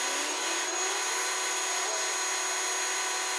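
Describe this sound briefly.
Truck-mounted 42-metre concrete pump's engine and boom hydraulics running while the boom sections move, played back fast-forwarded: a high whine of steady tones with pitches gliding up and down.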